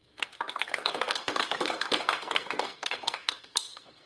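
Small audience applauding, many hands clapping quickly; it starts just after the beginning and thins out and fades near the end.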